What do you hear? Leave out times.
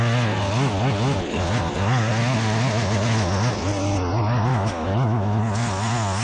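Petrol string trimmer's small engine running at high revs while its line cuts long grass. The pitch wavers up and down continuously as the cutting load on the line changes.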